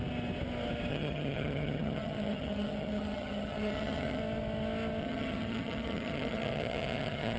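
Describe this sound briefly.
Aussie Racing Car's Yamaha 1.3-litre four-cylinder motorcycle-derived engine under hard load on track, heard from inside the cockpit over steady wind and road noise.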